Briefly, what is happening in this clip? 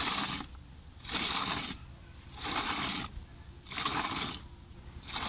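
A cow being milked by hand.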